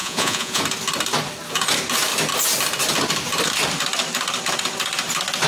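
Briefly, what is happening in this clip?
Controls Engineering SB25 book stacker-bander running: a fast, continuous clatter of saddle-stitched books being fed along the infeed and knocked into stacks, with a steady machine tone that comes and goes.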